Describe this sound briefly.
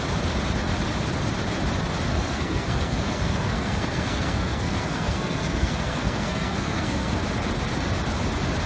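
Steady rushing of a large waterfall, heavy white water pouring over a rocky ledge.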